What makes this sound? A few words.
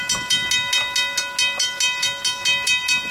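crossing bell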